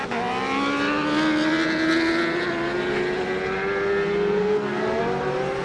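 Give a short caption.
Racing motorcycle engines on a circuit, accelerating hard and shifting up through the gears, with the pitch climbing and dropping back at each shift. Several bikes overlap.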